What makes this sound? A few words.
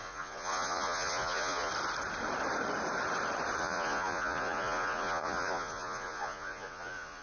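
water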